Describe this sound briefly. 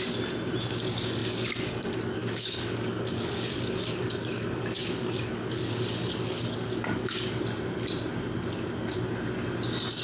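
Soaked rice and moong dal dropped by hand and poured from a bowl into a pot of boiling water.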